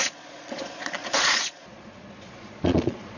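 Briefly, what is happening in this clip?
DeWalt DCH273 rotary hammer and its small metal chuck parts being handled on a wooden bench: an irregular series of sharp clicks, knocks and light metallic clinks as the tool and rings are picked up and set down.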